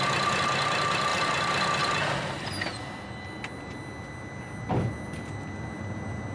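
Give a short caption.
3.6-litre V6 engine idling with a steady whine.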